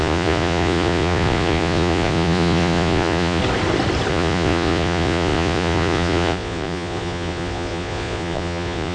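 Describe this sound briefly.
Small forest stream flowing steadily, an even rush of water.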